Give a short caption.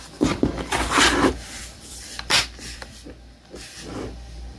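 Plastic bottom cover of an Asus X202E laptop being pressed on by hand: scattered clicks and snaps as its clips catch, with rubbing and handling of the plastic between them.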